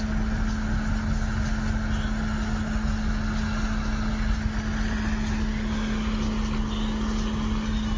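Boat engine running at a steady, unchanging pitch, with wind rumbling on the microphone.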